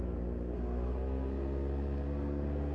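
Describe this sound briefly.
Paramotor engine and propeller running, its pitch rising and falling again and again.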